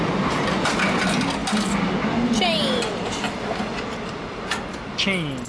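Coins dropping out of a drinks vending machine's change return, a series of sharp metallic clinks as the coin-return lever is pressed, over a steady low background hum.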